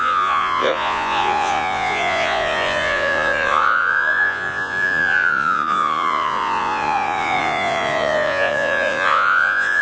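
Wailing siren whose pitch rises quickly, holds briefly, then falls slowly. The cycle repeats about every four and a half seconds, with voices underneath.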